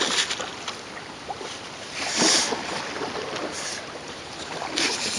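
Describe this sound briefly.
Canoe paddle strokes in calm river water.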